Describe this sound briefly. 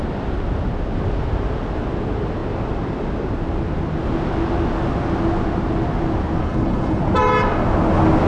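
City street traffic: a steady rumble of vehicles.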